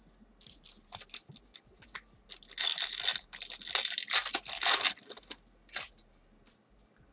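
Foil wrapper of a 2017 Bowman's Best baseball card pack being torn open and crinkled by hand. The rustling starts about half a second in, is loudest around the middle and stops about five and a half seconds in.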